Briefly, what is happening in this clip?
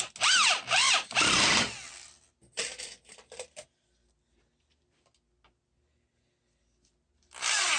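Corded electric drill driving wood screws into a pine 2x4, run in short bursts with the motor speeding up and slowing down on the trigger.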